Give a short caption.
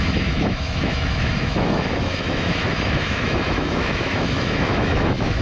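An engine running steadily, heard under strong wind buffeting the microphone with a rough, shifting rumble.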